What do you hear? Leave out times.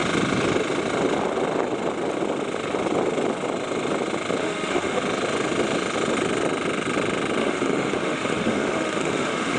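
Small crawler tractor's engine running steadily as it puddles a flooded rice paddy with its rear rotary tiller.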